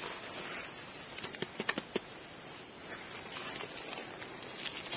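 A steady, high-pitched insect drone. A few soft clicks and rustles of hands working in dry leaf litter and soil come about two seconds in.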